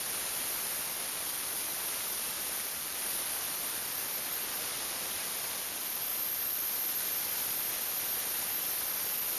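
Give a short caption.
Dry-ice blasting nozzle hissing steadily and loudly as a compressed-air jet of dry ice is sprayed over engine parts.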